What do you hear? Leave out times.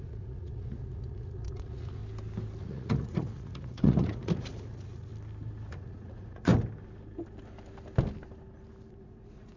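Pickup truck's engine idling with a steady low hum.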